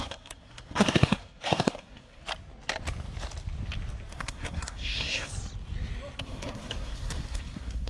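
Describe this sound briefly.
Airsoft gun firing in rapid automatic bursts.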